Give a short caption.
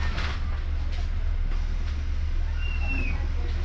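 Steady deep drone of a moving bus's engine and road noise, heard from inside the bus, with faint chatter in the background.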